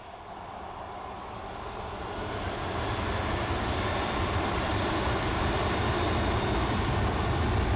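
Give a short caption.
Ryanair Boeing 737's twin jet engines spooling up for the takeoff run.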